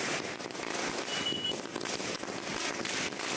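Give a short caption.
Firecrackers bursting on a street, a dense, rapid run of bangs and crackles that goes on without a break.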